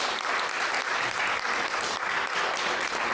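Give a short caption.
Small audience applauding, with many individual hand claps heard distinctly over a steady wash of clapping.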